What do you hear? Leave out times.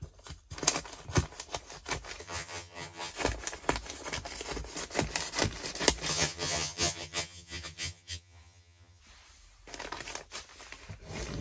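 Kraft-faced fiberglass batt insulation being handled and pushed around by hand, its paper facing crinkling and rustling in several spells with short pauses.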